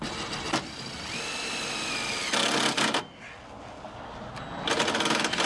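Cordless drill driving a screw into the bus's metal roof deck in two runs: a longer run of about three seconds with a steady motor whine that climbs slightly and then holds, and a short, louder burst near the end.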